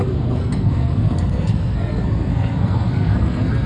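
Busy street background: a steady low rumble of traffic with indistinct voices of people talking nearby.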